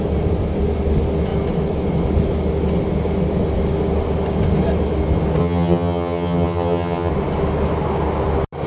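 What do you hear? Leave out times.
Single-engine turboprop aircraft's engine and propeller running, heard inside the cockpit.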